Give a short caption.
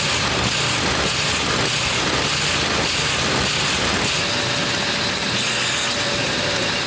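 Banknote printing press running, a steady machine noise.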